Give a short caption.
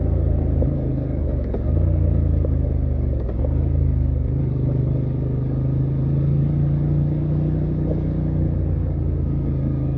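Honda XL750 Transalp's 755 cc parallel-twin engine running under way as the bike slows on gravel. Its pitch holds steady for stretches and drops or dips several times.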